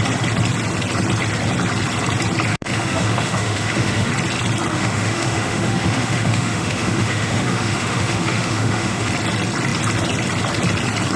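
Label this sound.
bath tap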